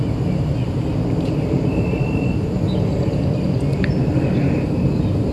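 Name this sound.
ambience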